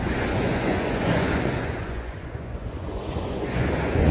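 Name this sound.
ocean waves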